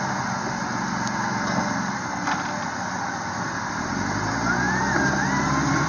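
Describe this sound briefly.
Crawler bulldozer's diesel engine running steadily under load as it drags a log truck through slick mud, with a few faint clanks.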